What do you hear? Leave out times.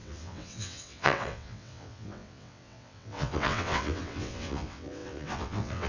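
A puppy and a kitten play-fighting on a foam floor mat: soft scuffles and a few sharper thumps.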